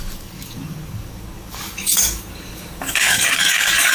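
A steel spoon clinks once against a stainless steel bowl, then from about three seconds in stirs and scrapes around the bowl through red chilli powder frying in hot groundnut oil.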